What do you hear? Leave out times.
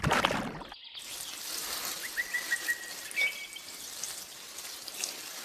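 Water pouring steadily from a small watering can, with birds chirping throughout and four brief louder bursts.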